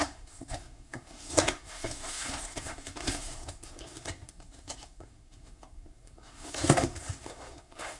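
Gerber pocket knife slicing through packing tape on a cardboard box, scraping along the cardboard, with the box's cardboard rustling as it is handled; a louder rustle comes about six and a half seconds in as the flaps are pulled open.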